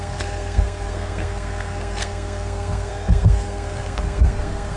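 Steady electrical hum from the recording setup with a few muffled thumps and faint clicks of a computer mouse and keyboard being used, most of the thumps in the second half.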